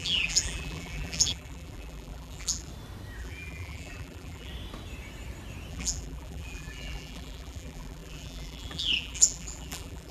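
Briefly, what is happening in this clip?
Carolina wrens calling: short, sharp chip notes scattered irregularly.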